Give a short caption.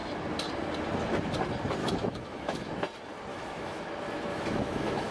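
Moving diesel-hauled train heard from an open coach window behind a BDZ Class 07 'Ludmilla' locomotive: wheels clicking and knocking over rail joints.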